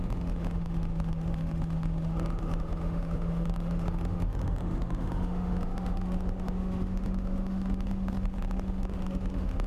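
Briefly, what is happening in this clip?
Honda K20 inline-four in a Toyota MR2 Spyder race car pulling hard under acceleration, heard from inside the cabin. The engine note climbs.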